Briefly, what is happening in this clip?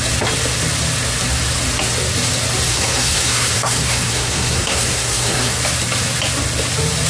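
Strips of bellflower root (doraji) sizzling in sesame oil in a nonstick frying pan as a wooden spatula stirs them, with six sharp taps of the spatula against the pan.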